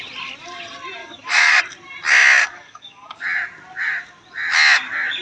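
Crows cawing repeatedly: three louder harsh caws about one and a half, two and a half and four and a half seconds in, with softer caws between.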